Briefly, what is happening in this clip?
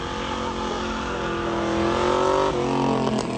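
Ford Mustang fastback in Shelby GT500 trim, its V8 accelerating past close by.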